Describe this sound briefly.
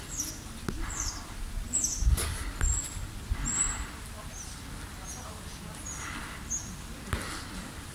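Small birds chirping in short, high calls, about a dozen of them, over faint outdoor background, with a few sharp clicks between them.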